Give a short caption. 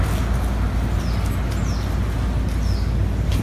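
Steady low rumble of a docked car ferry's engine running, holding an even level.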